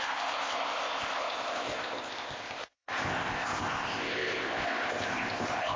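Steady crowd noise in a basketball arena, with a ball being dribbled on the hardwood court. The sound cuts out abruptly for a moment about two and a half seconds in.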